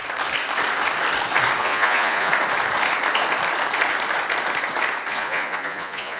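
Audience applauding, starting just after the start, holding steady and fading out near the end.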